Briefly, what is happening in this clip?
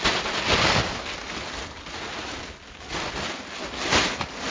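Plastic tarpaulin rustling and crackling as it is unfolded and flapped over a wooden frame.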